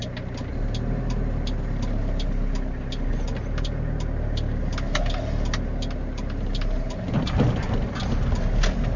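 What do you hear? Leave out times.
Toyota Toyoace cab-over truck's engine running as it pulls away and picks up speed, heard from inside the cab.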